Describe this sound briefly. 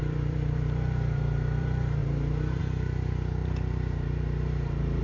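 Chery one-ton mini excavator's Briggs & Stratton 13.5 horsepower engine running steadily as the machine digs, its note wavering slightly as the hydraulics take load. A few faint clicks sound over it.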